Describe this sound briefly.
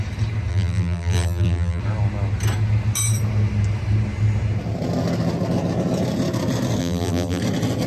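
Race car engines running.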